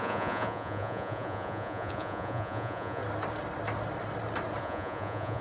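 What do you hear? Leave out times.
Horizontal boring mill running on a steel weldment.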